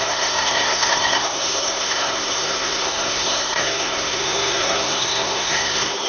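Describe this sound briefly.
Band saw running and cutting through a log, a steady rasping buzz of the blade in the wood.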